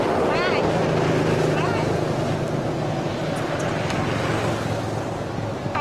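A steady low motor hum runs under a noisy background. A few short, high warbling calls come near the start and again about two seconds in.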